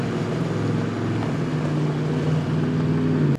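A motor vehicle engine running steadily at a low pitch, cut off abruptly just before the end.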